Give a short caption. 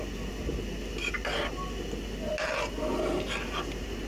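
Metal spoon scraping and stirring thick, stiff samanu paste in a stainless steel pot.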